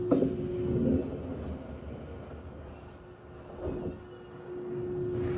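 Izuhakone Railway 5000-series electric train standing at the platform, heard from inside the car. A steady hum from its equipment is broken by a sharp clunk about half a second in, after which it is quieter, and a second knock follows about three and a half seconds in. The hum returns near the end.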